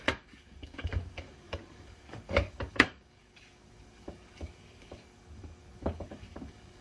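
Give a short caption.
Cast-iron parts of a 1920s Keystone Iron City hand-crank grinder knocking and clinking against each other and the workbench as it is taken apart.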